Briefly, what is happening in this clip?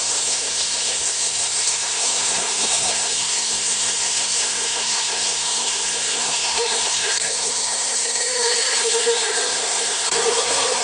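Electric angle grinder fitted with a sanding disc, running with a steady whine while it sands end-grain pallet-wood blocks, with a rasping of the disc on the wood.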